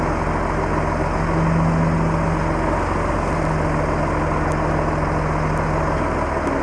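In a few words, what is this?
bulldozer engine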